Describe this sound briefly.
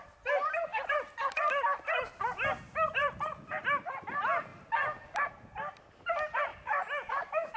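A pack of beagles baying as they run a rabbit's track, many voices overlapping in quick, repeated yelps.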